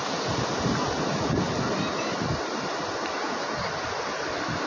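Ocean surf breaking and washing up a sandy beach in a steady, continuous rush.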